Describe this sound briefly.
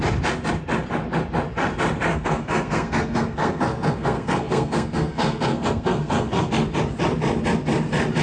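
Steam locomotive working past with a train of cars: rapid, steady rhythmic chuffing that grows louder as it nears and passes.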